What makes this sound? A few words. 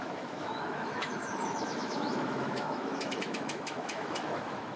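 outboard motor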